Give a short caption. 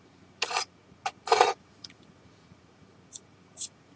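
Spatula working a paste of shin urushi and flour on a smooth board. Light clicks and taps.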